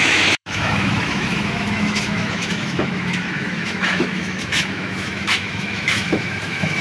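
Street traffic and a car's engine running at idle, with scattered clicks and knocks as the car's rear door is opened and someone climbs into the back seat. The sound cuts out for a moment about half a second in.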